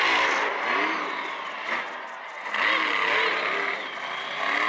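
Monster truck engine revving hard across a stadium, its pitch sweeping up and down as the throttle is blipped. The roar swells twice, easing off around the middle.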